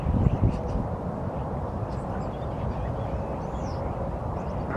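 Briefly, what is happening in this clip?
A few faint, scattered bird calls over a steady low rumble.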